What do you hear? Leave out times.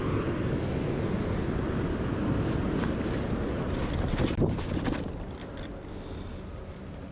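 Wind buffeting the microphone over the rumble of a mountain bike rolling along a dirt trail.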